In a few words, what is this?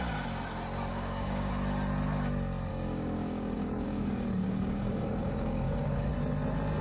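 engine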